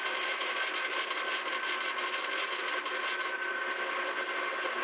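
Small metal lathe running steadily, with a constant whine from its motor and drive over a noisy hum, as it spins a soft urethane skate wheel for regrooving.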